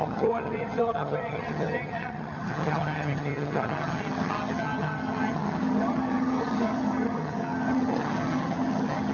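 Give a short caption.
Several folkrace cars racing on a dirt track, their engines revving up and falling back again and again as they accelerate and lift through the corners.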